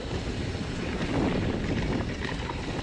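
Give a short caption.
Wind buffeting the microphone of a chest-mounted action camera while a mountain bike rolls over a dirt singletrack, with constant tyre noise and frequent knocks and rattles from the bike over bumps.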